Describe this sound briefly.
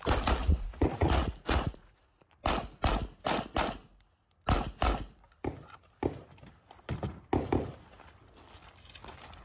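Gunshots fired in quick strings of several shots, with short pauses between the strings. In the later strings a Benelli M2 semi-automatic shotgun is firing, and steel targets ring briefly after hits.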